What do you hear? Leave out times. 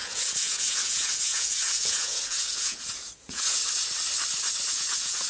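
320-grit sandpaper rubbed by hand across flat balsa-wood fin panels, a light sanding to get them smooth and flat.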